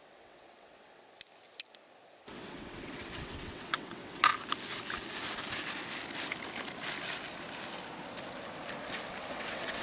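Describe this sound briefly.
Freshwater clam shells clicking against one another in sharp, scattered clicks as they are picked up by hand and dropped into a plastic bag.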